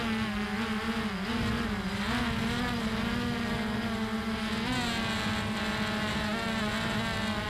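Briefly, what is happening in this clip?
Quadcopter drone's motors and propellers whining, heard through the drone's own microphone: a steady hum that wavers up and down in pitch as the drone manoeuvres, over a low rumble of wind.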